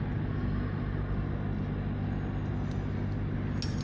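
Steady low machine hum, with a light click near the end.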